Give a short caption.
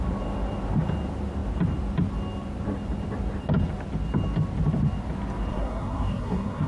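Scattered clicks, knocks and rustles of plastic interior trim and wiring being handled around a car's A-pillar and headliner.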